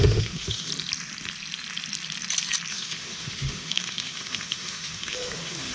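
Meat sizzling in a frying pan: a steady crackling hiss, with a brief low thud just after the start.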